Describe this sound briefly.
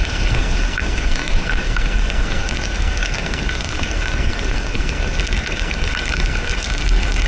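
Steady, muffled rumble of a bicycle rolling along wet asphalt, heard from a camera mounted on the handlebars. Light scattered ticks of raindrops hit the camera throughout.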